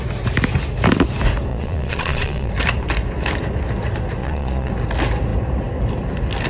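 Crinkling and crackling of a plastic snack bag handled with long acrylic nails, in sharp irregular bursts, the loudest about half a second in. Underneath is the steady low rumble of the moving train.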